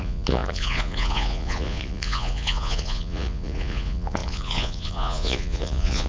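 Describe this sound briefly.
Close-miked crunching and chewing of ice frozen in a plastic water bottle, with many sharp bites and crackles.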